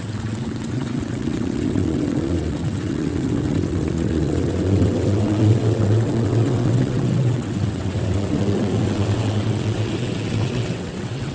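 A propeller aircraft passing overhead: a low engine drone that grows louder toward the middle and then fades away again.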